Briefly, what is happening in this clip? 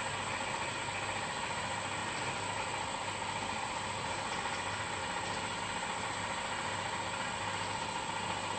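Boutelje Honey Auger running steadily as it grinds blocks of crystallised honey: an even mechanical hum with a thin high whine.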